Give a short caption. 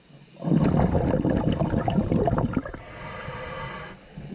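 Scuba diver breathing through a regulator underwater.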